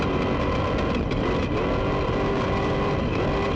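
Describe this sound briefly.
Class 1 desert race car's engine heard from inside the cockpit.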